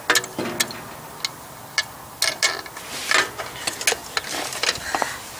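Irregular sharp clicks and light knocks, about nine in all, from hands working on parts of a riding lawnmower's engine compartment. The engine is not running.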